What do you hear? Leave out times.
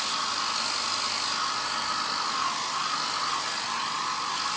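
Small handheld hair dryer running steadily, blowing wet acrylic pouring paint across a canvas.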